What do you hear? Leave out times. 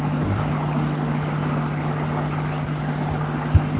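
Steady low mechanical hum with a hiss over it, carried through an open microphone on an online call.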